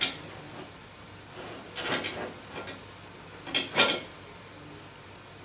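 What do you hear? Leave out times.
Hardware being handled by hand.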